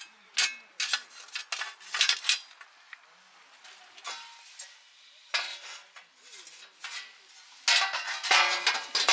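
Steel plates of a 913stuff Nemo fire bowl brazier clanking and scraping as they are fitted together: irregular metallic knocks, each with a short ring, coming thickest near the end.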